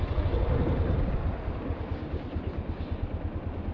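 Motorcycle engine running at low revs as the bike rolls slowly forward, a steady, rapidly pulsing low rumble.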